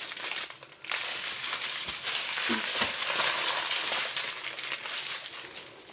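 Plastic strip of sealed diamond-painting drill bags crinkling and rustling as it is handled, quieter near the end.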